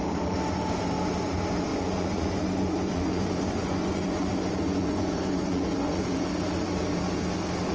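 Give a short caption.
MTR M-Train (Metro-Cammell electric multiple unit) heard from inside the passenger car while running: a steady, loud rumble of wheels on rail and traction equipment.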